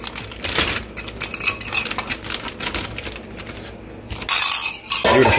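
Plastic zip-top bag being handled as marinade is poured in from a glass bowl, with light clinks and taps. Louder crinkling of the plastic comes near the end, as the bag's zipper is pressed shut.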